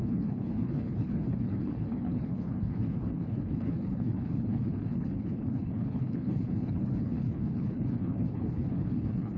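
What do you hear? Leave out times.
Airbus A330-200 cabin noise in flight: a steady low rumble of the jet engines and rushing air, heard inside the passenger cabin by a window over the wing.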